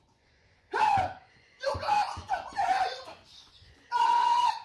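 Loud shouted cries and laughter in short bursts, with a few sharp smacks between them.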